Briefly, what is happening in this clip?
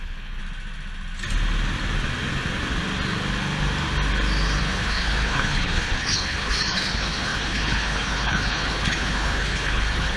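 Onboard sound of a go-kart engine running hard through a lap.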